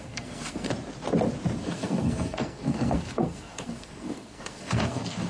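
Irregular wooden knocks and clatter of things being rummaged through in a wooden chest, with a few louder knocks about a second in and again near the end.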